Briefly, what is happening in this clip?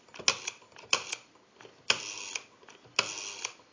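Rotary dial of an Automatic Electric Monophone desk telephone being dialed: the dial is pulled round and spins back again and again for several digits. Each return makes a brief whirring run with sharp clicks.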